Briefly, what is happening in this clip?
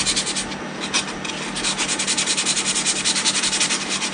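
Coarse sandpaper rubbed back and forth by hand over dried putty on the seams of a plastic model-kit hull. It is a steady scratchy rubbing that stops briefly a few times.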